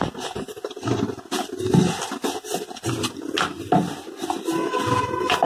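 Wooden rolling pin rolling out a stacked, oiled and floured sheet of maida dough on a wooden rolling board: a repeated rubbing rumble with each stroke, and a few sharp clicks as the pin knocks the board.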